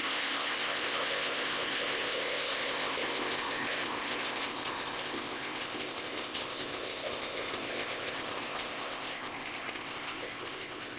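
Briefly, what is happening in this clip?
Model railway train of hopper wagons running past on the layout track: a steady whirr of the small motor and wheels on the rails.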